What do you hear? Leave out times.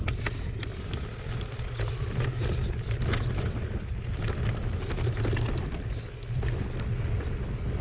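Mountain bike ridden fast over a dry dirt trail, heard from a bike-mounted camera: a constant low wind rumble on the microphone, with tyre noise and frequent knocks and rattles from the bike over the rough ground.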